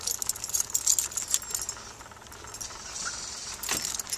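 Bicycle being ridden, with a rapid metallic jingling rattle and clicking over a steady low rumble. A few sharper knocks come near the end, as the bike and its loose camera mount jolt over the road.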